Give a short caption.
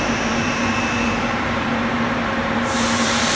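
Steady machine hum with a constant low tone.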